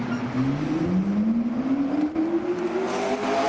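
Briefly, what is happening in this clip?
McLaren P1's twin-turbo V8 accelerating.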